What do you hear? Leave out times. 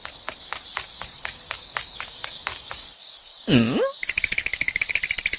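Crickets chirring.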